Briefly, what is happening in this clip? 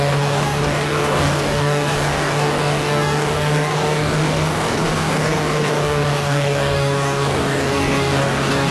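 Brushless electric motor and propeller of an RC Super Cub model plane in flight, heard through the plane's onboard camera: a loud, steady whine whose pitch sinks and rises slowly with the throttle, over a heavy hiss of wind noise.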